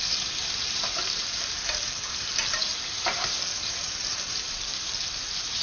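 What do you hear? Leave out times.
Flour-dredged lamb meatballs sizzling steadily in hot olive oil in a frying pan, with a few light clicks as a spoon turns them to brown on all sides.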